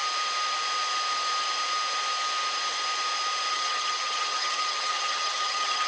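Laser engraver running while it engraves: a steady rushing hiss of its fans with several thin steady high whines on top.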